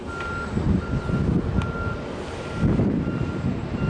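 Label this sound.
reversing alarm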